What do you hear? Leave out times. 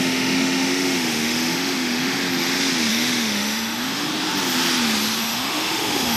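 Light pro stock pulling tractor's turbocharged diesel engine at full throttle under load.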